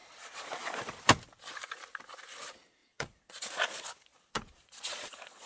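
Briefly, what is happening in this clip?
Fabric tactical gear being handled, with rustling and tearing sounds in bursts and a few sharp clicks.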